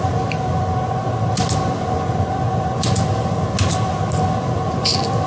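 Scattered short clicks from a computer being operated to step through slides, several of them in quick pairs, over a faint steady hum.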